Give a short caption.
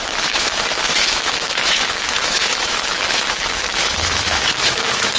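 Steady rain falling, with many close raindrops tapping.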